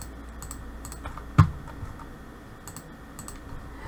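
Light, scattered clicks of a computer keyboard and mouse, with one louder click about one and a half seconds in, over a low steady hum.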